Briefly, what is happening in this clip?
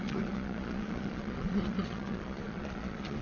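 Inside the cabin of a Toyota LandCruiser 60 Series on the move: a steady engine hum with occasional light knocks and rattles.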